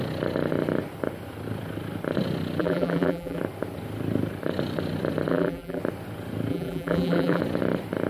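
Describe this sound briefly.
Domestic cat purring continuously, the purr swelling and easing with each breath.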